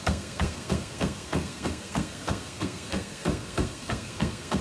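Fingertips tapping lightly on the upper belly below the ribs in Do-In self-massage percussion: faint, even taps, about three a second.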